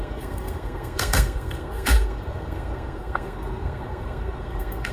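A few light taps and clicks as a makeup brush and an eyeshadow palette are handled: two close together about a second in, another about two seconds in, and a faint one near the end.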